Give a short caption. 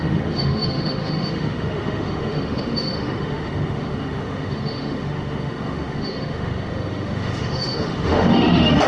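Mitsubishi forklift's engine running steadily as the truck turns and manoeuvres on a concrete floor, with short high squeals on and off. The sound grows louder.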